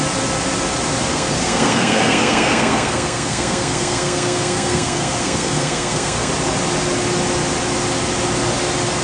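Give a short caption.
Komo VR510 Fusion 5-axis CNC router running: a steady machine noise with several held tones.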